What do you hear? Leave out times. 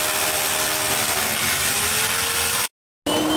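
Electric power drill boring upward into a concrete ceiling slab.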